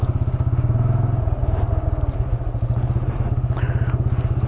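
Motorcycle engine running steadily at low revs as the bike is ridden slowly over a slippery forest track, its firing pulses even throughout.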